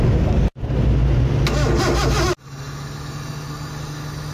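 Four-cylinder Maruti Suzuki petrol engine running loud on its first run after a cylinder head rebuild and new head gasket. The sound breaks off abruptly twice; after the second break, a little past halfway, the engine idles steadily and quieter.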